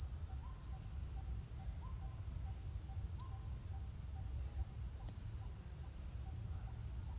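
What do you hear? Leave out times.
A steady, high-pitched insect drone from the surrounding forest, with a few short clicks.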